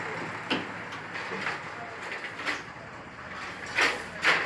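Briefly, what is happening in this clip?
Semi-automatic chain link fence machine running with a steady hum.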